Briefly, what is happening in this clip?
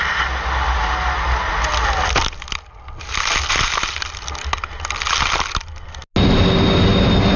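Race car engines at high revs heard from inside the cockpit, the note rising and falling through the gears, first a Porsche race car on a circuit and later a rally car.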